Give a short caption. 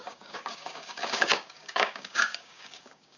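Cardboard box and packaging rustling and scraping as a compact camera is worked out of its box.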